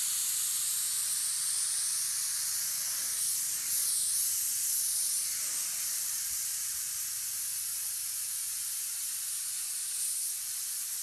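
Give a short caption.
Compressed-air paint spray gun with a siphon-feed cup, spraying paint in one long trigger pull.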